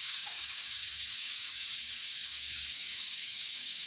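Steady, loud high-pitched hiss of pressure venting from a tyre retreading mould press.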